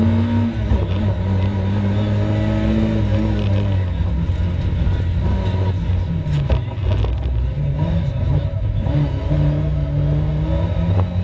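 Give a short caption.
Competition car engine revving hard.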